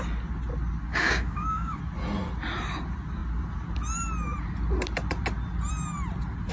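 Kitten mewing: a few short, high, arching mews around the middle and near the end, after a louder meow right at the start. A few sharp clicks come about four and a half seconds in.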